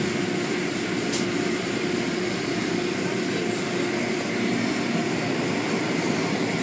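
Automatic car wash machinery running: a steady rushing noise with a steady hum under it, and a brief click about a second in.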